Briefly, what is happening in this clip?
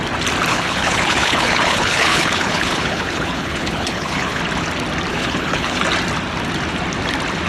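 River water washing and lapping against a rocky bank: a steady wash that swells a little now and then.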